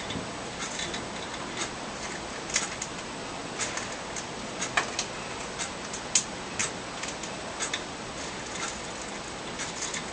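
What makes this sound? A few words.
parrotlet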